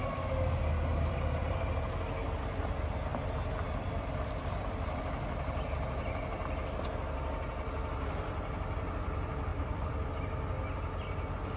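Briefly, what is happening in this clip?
Diesel engine of a Kenworth T800 truck tractor running steadily, its pitch drifting gently up and down.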